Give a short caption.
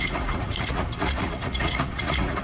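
Miele front-loading washing machine in its wash cycle.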